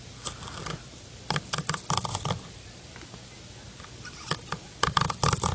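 Soldering iron tip scratching and scraping against the solder joints of an iPod Touch dock connector, worked back and forth to mix in low-melt alloy solder for desoldering. The scratches come in three short bursts of quick light strokes.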